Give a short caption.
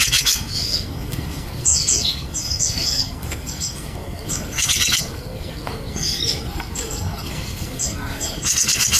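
Jenggot mini songbird singing in its cage.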